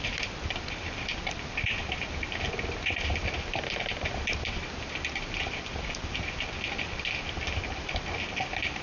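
Underwater ambience through a GoPro housing: scattered, irregular sharp clicks and crackles over a faint low rumble of water, with a somewhat louder crackle near the end.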